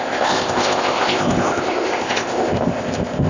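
Wind blowing across the microphone and flapping strings of cloth prayer flags: a dense, irregular rattling noise.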